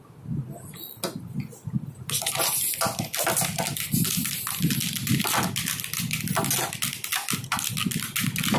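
Plastic action figures being clashed and rubbed together in a mock fight close to the microphone: a rapid run of knocks and scuffs starting about two seconds in, lasting to around nine seconds, with one more knock near the end.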